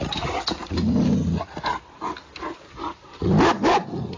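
A one-year-old Kangal dog barking deeply and loudly in three bouts, with a longer gap between about two and three seconds in.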